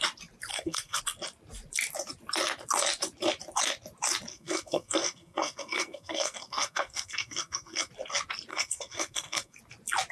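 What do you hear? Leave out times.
A person chewing food close to the microphone: a steady, dense run of short mouth clicks and smacks, with a few louder bites.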